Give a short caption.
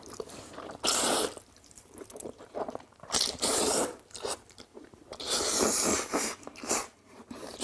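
Close-miked eating of jajangmyeon.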